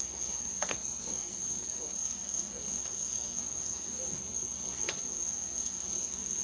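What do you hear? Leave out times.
Crickets trilling in one steady, unbroken high-pitched note, with a few faint clicks scattered through it.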